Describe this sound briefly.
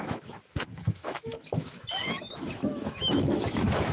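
An animal giving several short, high squeals amid rustling and handling noise.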